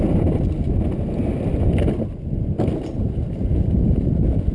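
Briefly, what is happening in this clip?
Mountain bike descending a dirt singletrack, heard from a helmet-mounted action camera: a steady, loud low rumble of wind on the microphone and tyres rolling over the trail, with scattered knocks and rattles from bumps.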